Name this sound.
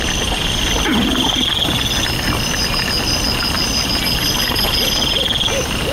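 insects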